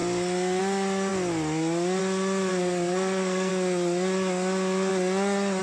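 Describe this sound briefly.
Stihl two-stroke chainsaw running at full throttle while cutting through a log, its pitch sagging a little under load.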